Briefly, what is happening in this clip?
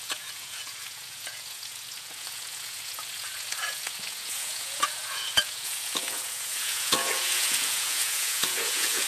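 Sliced chicken breast frying in a hot metal wok with onion, chili and garlic, stirred with a metal spatula.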